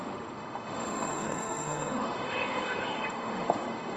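City street traffic at an intersection: a steady hum of passing vehicles. A thin high squeal comes about a second in, and a short pitched note near three seconds.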